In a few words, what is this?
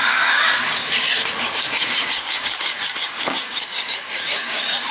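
knife sharpener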